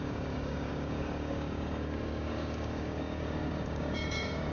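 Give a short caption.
ATV engine running steadily under way on a gravel road.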